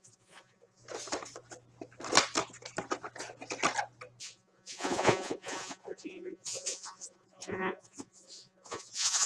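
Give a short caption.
Foil wrappers of Upper Deck hockey card packs crinkling and tearing as a blaster box is opened and packs are torn open, a run of irregular rustles and rips, with a faint low hum underneath.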